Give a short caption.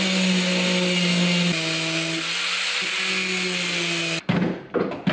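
Angle grinder spinning up and grinding the stops off a steel quick-clamp bar, a loud steady run whose pitch steps down and back up as it cuts.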